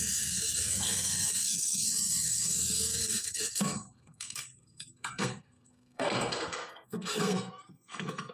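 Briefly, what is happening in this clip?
Glass cutter scoring a polished black granite slab.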